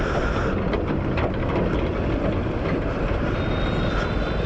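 Motorcycle riding over a rough gravel road close behind heavy dump trucks: a loud, dense, steady rumble of engines and tyres on gravel, with a few scattered knocks from the bumps.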